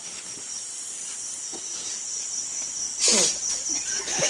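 Steady, high-pitched chorus of insects chirring in the surrounding vegetation. About three seconds in comes a short loud exclamation, and voices begin near the end.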